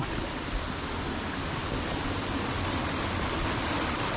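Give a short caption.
Waterfall rushing.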